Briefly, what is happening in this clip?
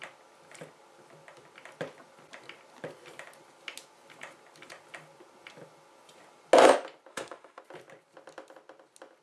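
Small plastic-and-metal clicks and ticks of a hand wheel wrench working a tight wheel nut off a Tamiya High Lift RC truck's wheel, with the rubber tyre handled in the other hand.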